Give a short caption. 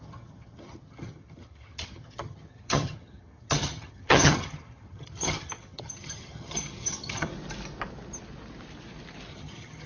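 Repeated thuds and knocks of wood being struck and things being moved about in an attic, with quieter shuffling and rustling between them.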